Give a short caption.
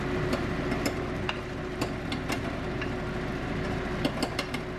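Food sizzling in pans on a gas stove, with a wooden spoon stirring a small saucepan of melted garlic butter and giving scattered light clicks against the pot.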